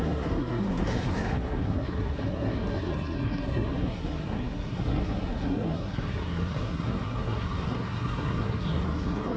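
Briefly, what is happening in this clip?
Yamaha R15 motorcycle's single-cylinder engine running steadily at low speed, mixed with the noise of surrounding town traffic.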